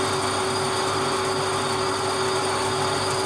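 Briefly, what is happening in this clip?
Drill press running steadily while a 1/8-inch bit drills a pilot hole in a metal plate, with a steady hum and a high whine.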